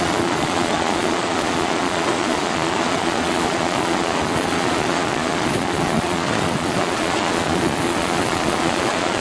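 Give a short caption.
Steady, loud rush of whitewater: a mountain stream cascading over boulders.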